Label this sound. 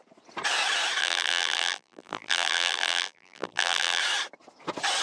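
chainsaw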